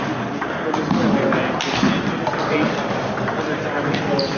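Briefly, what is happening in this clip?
Table tennis ball clicking off paddles and bouncing on the table in a rally, a run of sharp ticks with other tables' play mixed in. Voices chatter in the background.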